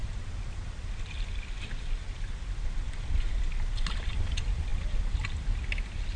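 Water lapping and slapping against a plastic fishing kayak's hull over a steady low rumble, with a few sharp taps in the second half.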